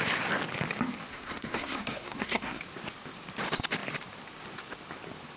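Small clicks, taps and light scraping of fingers handling circuit boards on a cutting mat and pushing flat flex cables into their ZIF connectors, with one sharper click a little under four seconds in.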